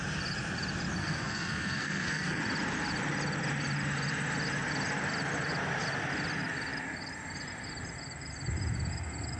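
Distant jet roar of an Airbus A330-900neo's Rolls-Royce Trent 7000 engines passing overhead, swelling and then fading away after about seven seconds. A rhythmic high chirping, a few times a second, runs under it, and a brief low rush comes about nine seconds in.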